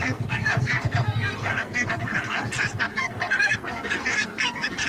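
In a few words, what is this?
goose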